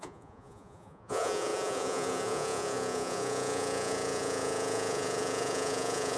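Matco impact wrench hammering steadily for about five seconds, starting about a second in and cutting off sharply, as it runs a nut back onto a truck's suspension bolt.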